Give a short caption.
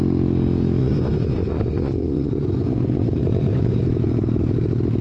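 Pit bike single-cylinder engines running under way, the engine note rising and falling as the rider accelerates and shifts.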